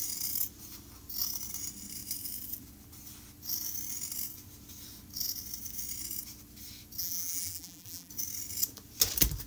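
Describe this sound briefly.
Sewing scissors snipping through a stack of four layers of fabric along a traced pattern line, in quick runs of short cuts with pauses between.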